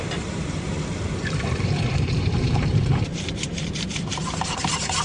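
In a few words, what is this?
pouring and stirring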